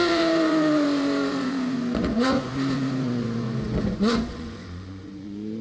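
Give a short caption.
Porsche 718 GT4's naturally aspirated 4.0-litre flat-six, fitted with SOUL competition headers and over-axle pipes, doing wide-open-throttle dyno pulls.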